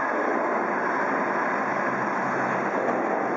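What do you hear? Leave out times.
R142 subway train pulling into an underground station.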